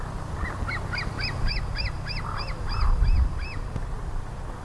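Eaglet calling out of sight of the nest: a run of about ten rising-then-falling high-pitched notes, roughly three a second, over a steady low rumble.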